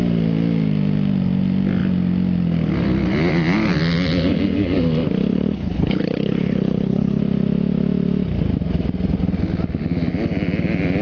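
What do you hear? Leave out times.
Suzuki RM-Z four-stroke single-cylinder motocross engine heard from a helmet-mounted camera, revving up and dropping back again and again as the rider accelerates, shifts and backs off, with wind rushing over the microphone.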